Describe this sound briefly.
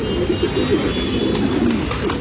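Many domestic pigeons cooing together at a rooftop loft, a steady overlapping murmur with a few faint clicks.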